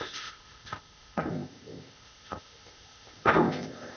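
A wooden cutting board and a small copper pot set down at a sink: a few light knocks, then near the end a louder clank of the metal pot that rings briefly.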